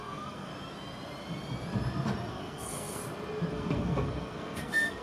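Alstom Citadis X05 light-rail tram pulling away from a stop: the traction motors' whine rises steadily in pitch as it accelerates, and from about a second and a half in the wheels clunk heavily over the track, with short high squeals around the middle and near the end.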